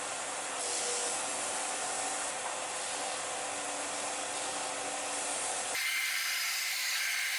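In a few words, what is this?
hand saw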